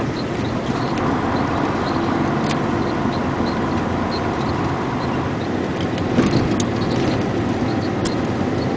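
A vehicle driving along a narrow paved road: steady engine and tyre noise, with a few faint clicks.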